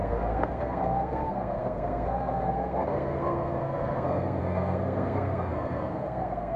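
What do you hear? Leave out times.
Mitsubishi Pajero SUV's engine pulling steadily as it crawls through a deep, water-filled mud rut.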